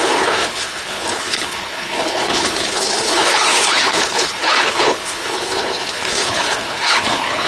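Traxxas TRX-4 1/10-scale RC crawler climbing in high gear, its electric drivetrain whining while its stock tires spin and crunch through snow and dry leaves. Sharper bursts of crunching come about four, five and seven seconds in.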